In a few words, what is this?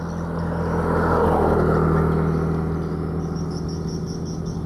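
truck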